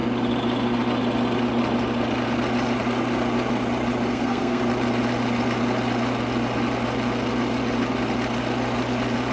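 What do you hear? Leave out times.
Drill press motor running at a steady hum while its bit bores into a block of hard maple, the cutting noise continuous with no change in pitch.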